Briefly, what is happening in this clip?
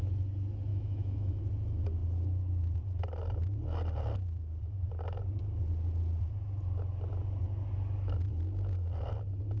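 Honda Civic EF sedan's four-cylinder engine heard from inside the car.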